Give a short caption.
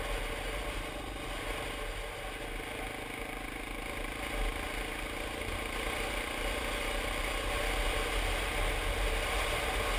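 Dual-sport motorcycle engine running steadily at road speed, with wind rushing over the helmet-mounted microphone.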